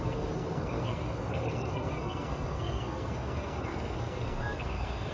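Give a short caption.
Outdoor pond ambience: a steady low background rumble with scattered short, high chirping bird calls.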